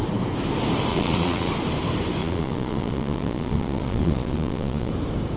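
Atlantic surf breaking against rocks: a continuous rushing of churning, foaming sea water, with a brighter hiss of washing foam swelling about half a second in and easing off a couple of seconds later.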